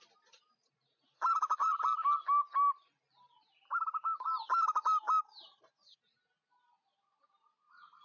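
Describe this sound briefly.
Zebra dove (perkutut, Geopelia striata) cooing.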